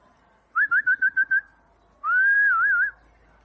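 A person whistling to catch a dog's attention: a quick run of about six short chirps, then a long whistle that rises and ends in three quick warbles, with the long whistle starting again near the end.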